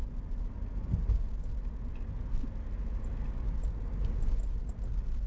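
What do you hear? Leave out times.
Classic car driving along a road, heard from inside the cabin: a steady, loud low rumble of engine and road noise.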